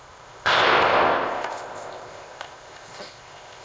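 Two black-powder rifle shots about three seconds apart, each a sudden bang followed by a long echo that dies away over a couple of seconds.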